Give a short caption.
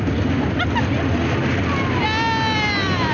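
Riders screaming on a moving roller coaster: several drawn-out, wavering screams.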